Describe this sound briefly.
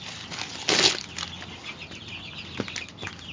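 A wood cooking fire crackling and hissing, with occasional sharp knocks and clicks, and chickens clucking now and then in the background.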